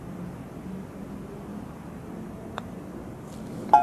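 A golf putt: a faint click of the putter striking the ball, then about a second later a louder clunk with a brief ringing rattle as the ball drops into the cup, over a faint steady low hum.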